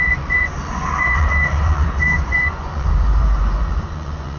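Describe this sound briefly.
Low, pulsing rumble in the cabin of a car idling at a stop. Four groups of short, high double beeps come at intervals, each group five or six pairs long.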